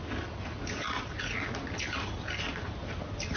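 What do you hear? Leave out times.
Hard ice cubes crunched and chewed between the teeth.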